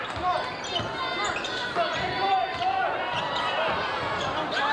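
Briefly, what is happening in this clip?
A basketball bouncing on a hardwood gym floor during play, with spectators' voices and shouts throughout.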